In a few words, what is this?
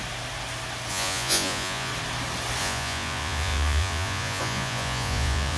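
mechanical hum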